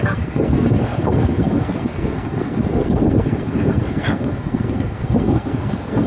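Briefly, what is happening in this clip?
Wind buffeting the microphone outdoors: a low, gusting rumble that rises and falls.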